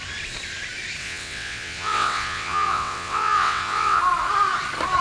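A crow cawing: one call at the start, then a quick run of about seven harsh caws from about one and a half seconds in.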